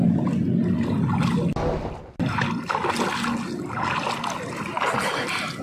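Pool water splashing and sloshing as a child swims at the surface, arms and legs churning the water, busier in the second half.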